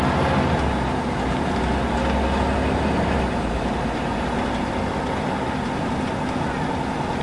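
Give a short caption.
Scania L94UB 6x2 city bus heard from inside: the diesel engine drones low and eases off.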